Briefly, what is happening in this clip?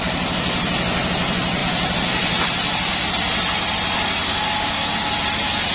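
Band sawmill (Bandsaw36 Pandan) running steadily, its machinery humming without pause.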